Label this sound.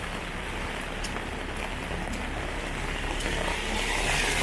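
rain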